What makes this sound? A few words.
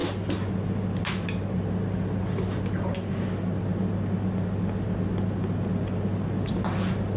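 cutlery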